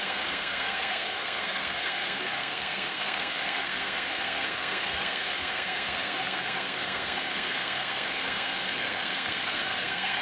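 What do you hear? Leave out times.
Steady loud hiss of steam from a stationary GWR pannier tank steam locomotive.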